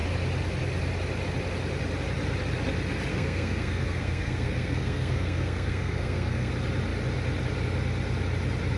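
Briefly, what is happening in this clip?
Heavy engine of the sand-unloading dredge pump running steadily with a low drone, over a constant hiss of the water jet from a high-pressure hose.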